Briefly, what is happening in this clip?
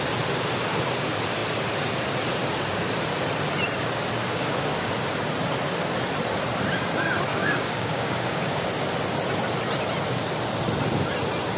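Waterfall pouring into a deep pool: a steady, even rush of falling water.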